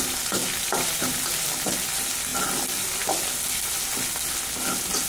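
Chopped onions, green chillies and peanuts frying in oil in an aluminium kadai with a steady sizzle, while a steel spoon stirs and scrapes the pan with irregular clinks.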